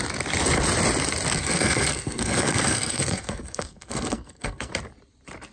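Broken fused-glass shards poured out of a plastic zip-lock bag into a plastic tub: the bag crinkles and the glass pieces rattle and clink in a dense rush for about three and a half seconds, then a few separate clinks follow as the last pieces drop.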